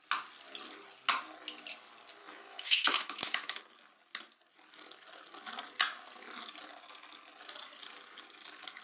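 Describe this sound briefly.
Two Beyblade Burst spinning tops in a plastic basin.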